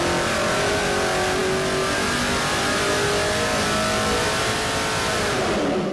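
Ford 347 stroker small-block V8 running at wide-open throttle on an engine dyno, its revs climbing steadily past 6,000 rpm under load. Near the end the pull ends and the revs fall away as the sound drops.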